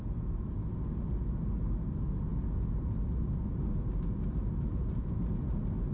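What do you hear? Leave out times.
Jet airliner cabin noise during landing, heard from a seat over the wing: a loud, steady low rumble of engines and airflow.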